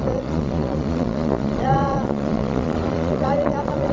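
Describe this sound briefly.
Steady wind buffeting the microphone over the running engine and road noise of a scooter underway, with a voice coming through in short bits.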